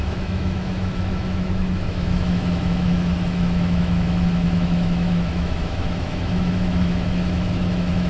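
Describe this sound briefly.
Mercedes-Benz Citaro C2 LE city bus with a Voith automatic gearbox.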